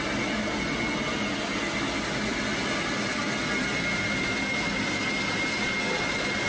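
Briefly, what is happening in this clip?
Rotary hot-water carpet extraction tool working across carpet on its vacuum hose: a steady rushing suction noise with a thin, high whistle running through it.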